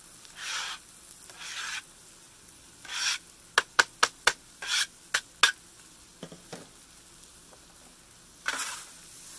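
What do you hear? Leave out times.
Noodles, chicken and cabbage sizzling on a Blackstone flat-top griddle while metal scrapers scrape across the steel and clack against it, tossing and mixing the food.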